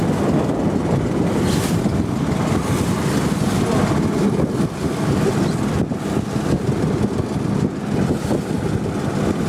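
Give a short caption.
Small motorboat's engine running steadily under way, mixed with water rushing along the hull. A few brief gusts of wind hit the microphone.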